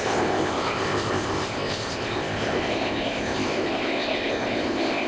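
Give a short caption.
Amtrak passenger train passing close by.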